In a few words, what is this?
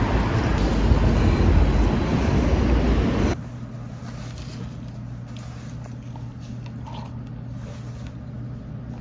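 keyboard typing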